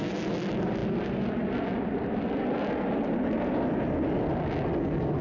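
JASDF F-15 fighter's twin jet engines running in afterburner as it pulls a climbing turn: a loud, continuous jet roar. The hiss thins after about a second while the deep rumble grows.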